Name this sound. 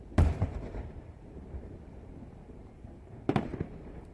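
fireworks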